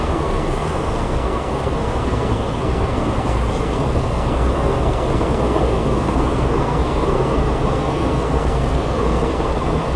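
A steady, loud, low rumbling noise with no breaks or changes.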